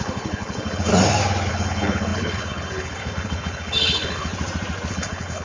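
A small engine running steadily with a rapid, even putter; it cuts off abruptly near the end. A brief louder rush comes about half a second in, and a short high-pitched call around three and a half seconds in.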